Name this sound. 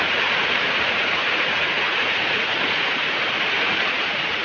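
noise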